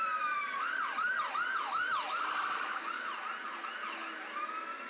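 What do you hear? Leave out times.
Emergency vehicle sirens passing on the street: a slow rising-and-falling wail.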